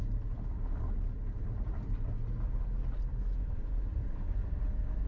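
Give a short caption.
Motorhome engine running with the low rumble of the vehicle driving slowly, heard from inside the cab, with a few light clicks.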